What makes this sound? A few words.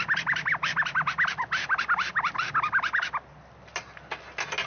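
bird call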